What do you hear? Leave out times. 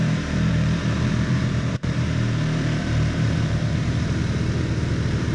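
ATV engines running under load while wading through deep water.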